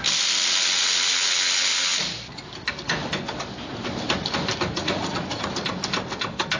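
Cordless power tool running a rear brake caliper bolt out, with a brief stop near the start, then running on for about two seconds before cutting off. After that come rapid light metallic clicks and clinks as the loosened caliper hardware is handled.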